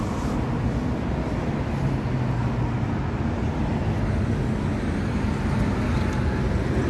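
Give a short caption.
Road traffic going by.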